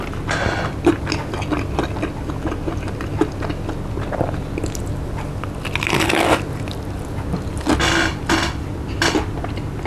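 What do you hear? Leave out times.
A person eating a KFC Double Down's crispy breaded fried chicken fillets, close to the microphone.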